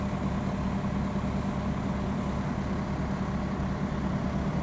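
Mobile crane's diesel engine running steadily at constant speed, a low even hum with a fast pulse.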